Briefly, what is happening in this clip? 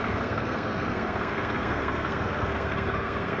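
Heavy engine of road-works machinery running steadily at idle, a constant drone with no change in speed.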